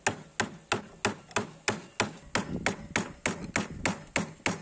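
Hammer blows on the end of a wooden mallet handle, driving it into the mortise of the wooden mallet head: rapid, even knocks, about three a second.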